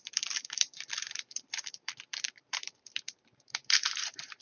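Foil trading-card pack wrapper crinkling and tearing as hands pull it open, in quick irregular crackles with a denser burst near the end.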